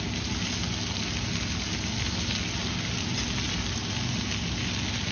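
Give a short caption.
Chicken thighs in an oily leek-and-salt sauce sizzling steadily in black steel frying pans over gas burners, with a couple of sharp clicks of metal tongs.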